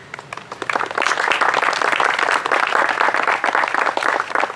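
Audience applauding: many hands clapping, beginning about a second in after a single sharp click and tapering off near the end.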